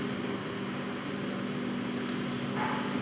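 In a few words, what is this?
keyboard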